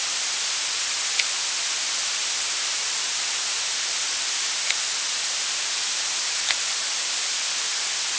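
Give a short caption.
Radio static: a steady hiss broken by scattered sharp crackles, about nine of them.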